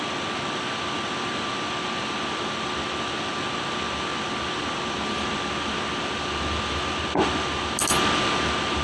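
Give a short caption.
Low steady room hiss with a faint steady whine.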